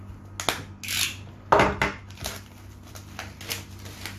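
Snap-off utility knife scraping and cutting the clear plastic shrink-wrap on a small cardboard box, with a sharp knock about two seconds in, then the wrap rustling as it is pulled off the box.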